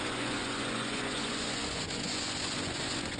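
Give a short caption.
Racing motorcycle engine run hard, its pitch rising and falling as the rider accelerates, shifts and backs off through the corners. Dense wind rush on the helmet-mounted microphone runs under it.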